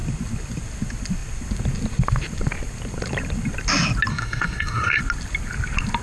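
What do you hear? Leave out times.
Sea water splashing and gurgling close to the microphone, over a steady low rumble, with scattered knocks and clicks.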